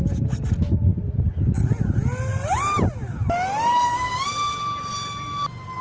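Small brushless motor and propeller of a cardboard RC plane whining as the throttle is worked: after a rough noisy start, the pitch rises to a peak, falls away, then climbs again and holds steady at a high whine.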